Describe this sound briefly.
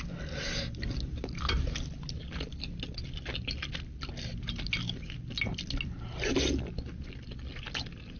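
Close-miked eating sounds: wet chewing of boiled wontons, and a wooden spoon scooping and scraping through spicy broth in a glass dish.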